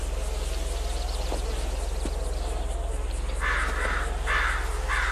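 Dog sniffing and huffing with its head pushed into a small opening in a wall: starting a little past the middle, four short raspy huffs about half a second apart, over a steady low hum.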